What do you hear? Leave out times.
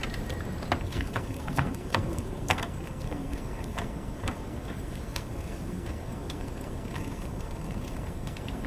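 Shiba Inu gnawing on a hard cowhide chew: irregular sharp clicks of teeth working on the chew.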